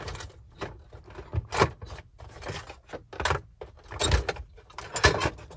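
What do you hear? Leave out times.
Metal clinks and rattles as a compact gas burner's fold-out parts are handled and set up, mixed with knocks and rustling of gear being moved about.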